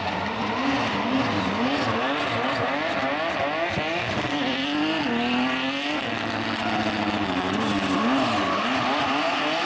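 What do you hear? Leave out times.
Drift car's engine revving hard, its pitch rising and falling in quick repeated waves as the throttle is worked through the slides, over a constant screech of spinning, sliding tyres.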